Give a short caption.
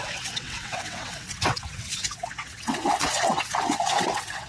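Bare feet squelching and splashing through mud and shallow water, with scattered irregular sharp slaps and clicks.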